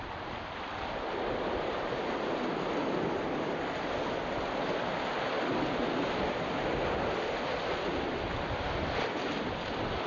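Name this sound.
river rapids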